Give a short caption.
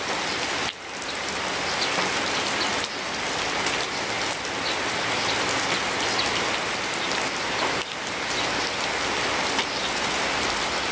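Steady, dense rain pattering, an even hiss of drops.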